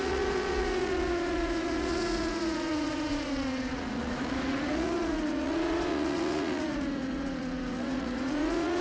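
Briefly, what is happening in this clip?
Whine of a racing quadcopter's Sunnysky 2204 2300KV brushless motors and Gemfan 6030 propellers, heard from the onboard camera. Two or more close motor tones rise and fall constantly as the throttle changes, with quick dips and swoops during turns.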